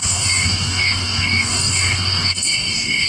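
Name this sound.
cricket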